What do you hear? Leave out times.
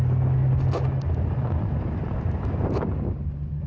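A Jeep Cherokee's engine running steadily as it drives slowly over grass.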